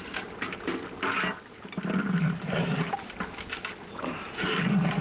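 Long-handled metal ladle stirring a thick quail curry in a large metal cooking pot, scraping and knocking against the pot with sharp clicks. Twice, about two and four and a half seconds in, there are heavier churning strokes.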